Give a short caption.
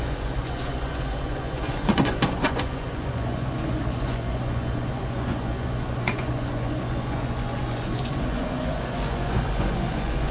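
Restaurant kitchen sounds while pig's trotters (jokbal) are cooked for frying.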